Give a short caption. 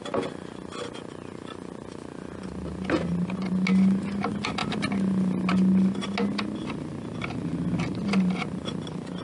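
Scattered light clicks and knocks of hands working at the pull cord's knot in a lawn mower's plastic recoil starter pulley.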